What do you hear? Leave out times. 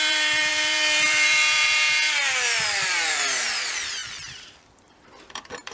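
Bosch PMF 190E mains-powered oscillating multitool with a cutting blade fitted, running free with nothing to cut.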